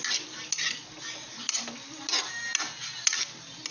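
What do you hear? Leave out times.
Spatula scraping and turning sliced bitter melon in an aluminium wok during stir-frying.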